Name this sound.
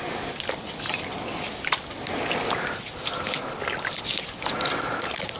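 clicks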